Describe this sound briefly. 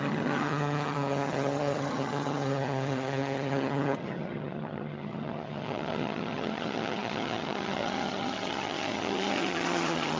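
A 1959 Maserati Tipo 61 Birdcage's 2.9-litre straight-four racing engine running hard as the car passes.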